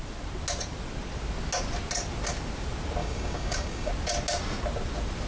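A handful of small, sharp clicks and ticks at irregular intervals as hands handle and fit the heated bed's cable on a Prusa MK3 3D printer.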